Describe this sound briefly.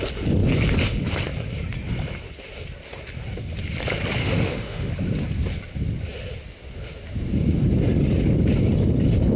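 Downhill mountain bike ride heard through the GoPro Hero HD's microphone: a low rumble of tyres and wind buffeting the microphone that swells and fades with speed, loudest while rolling over a wooden boardwalk.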